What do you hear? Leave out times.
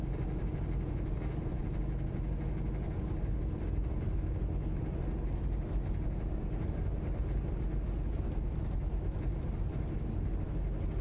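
Semi truck's diesel engine running steadily at highway cruising speed, with tyre and road noise, heard from inside the cab. A low, even drone with a steady hum and no changes.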